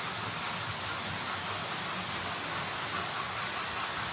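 Model trains running on a model railway layout: a steady noise of electric motors and wheels on the track.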